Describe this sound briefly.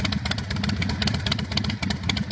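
Carbureted 111 cubic inch S&S V-twin of a chopper motorcycle idling steadily through its Vance & Hines exhaust, a deep, even, pulsing run.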